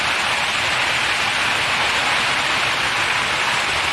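Steady hiss of falling water.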